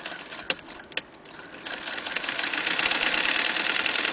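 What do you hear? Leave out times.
Frister & Rossmann sewing machine turned by its hand crank.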